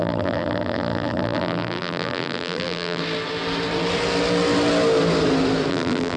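Two drag-race cars' V8 engines launching off the line and accelerating hard down the strip, their pitch climbing about two seconds in and the sound loudest about five seconds in.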